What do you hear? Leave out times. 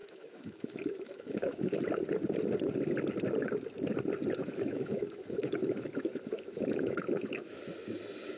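Scuba regulator breathing heard underwater.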